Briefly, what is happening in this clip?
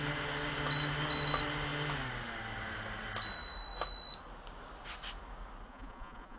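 JJRC X1 quadcopter's brushless motors idling after arming, a steady hum, with a run of short high beeps from the transmitter.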